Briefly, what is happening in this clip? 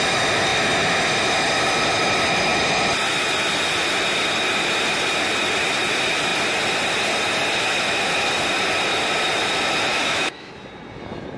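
F-35B Lightning II's jet engine running.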